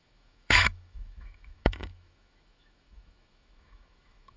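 Two loud knocks about a second apart, with a low rumble and scuffing between them: a mountainboard jolting over rough ground.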